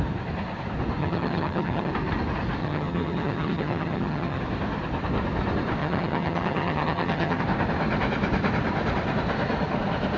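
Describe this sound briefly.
Two steam locomotives double-heading a passenger train as it approaches.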